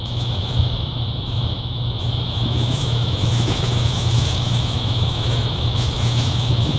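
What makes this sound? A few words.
kitten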